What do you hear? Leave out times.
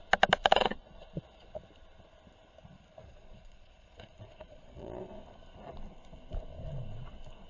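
Underwater sound picked up by a diving camera in its housing.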